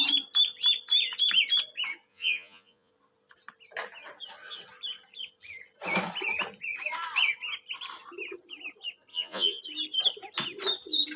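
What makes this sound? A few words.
duckling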